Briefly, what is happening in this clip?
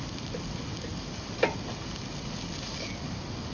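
Marinated steaks sizzling on a charcoal grill grate, with sharp clicks of metal tongs against the grate and meat as the steaks are turned.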